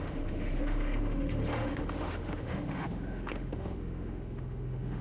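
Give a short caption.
A boat motor running steadily at low speed, with water washing along the hull and a couple of light knocks.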